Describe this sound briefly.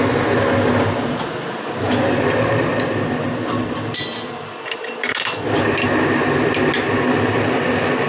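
Bar-bending machine running with a steady hum that drops out briefly several times, with sharp metallic clinks as a steel flat bar is set against the bending pin and bent.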